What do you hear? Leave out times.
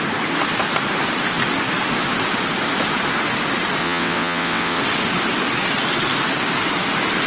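Trout, diced potatoes and an egg sizzling loudly in oil in a frying pan on a camp stove.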